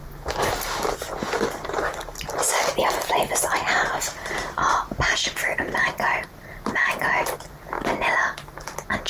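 A woman whispering close into a microphone, with small sharp clicks between phrases.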